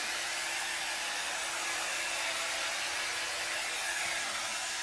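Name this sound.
hair dryer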